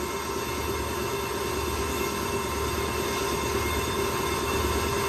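Brake lathe turning a pickup truck's brake disc, its cutting tool skimming the disc face: a steady metallic machining whine with several held tones. The disc is warped from brake heat and is being resurfaced to make it true.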